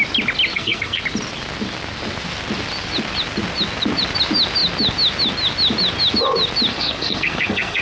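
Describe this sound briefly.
Small songbirds chirping in rapid trills of short high notes, over irregular low knocks.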